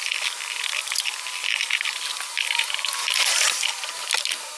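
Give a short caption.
Crinkling and crackling of a plastic sheet being pressed and rubbed by hand, in irregular runs of rapid clicks.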